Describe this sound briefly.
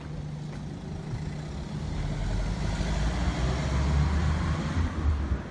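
Street traffic: a motor vehicle driving past.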